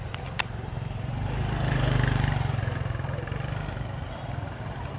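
A motor vehicle passing close by on the street, its engine hum rising to a peak about two seconds in and then fading away. A couple of short clicks about half a second in.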